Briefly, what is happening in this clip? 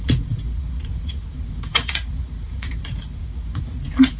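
Paper craft pieces and cardstock being handled on a tabletop: scattered light taps, clicks and soft rustles.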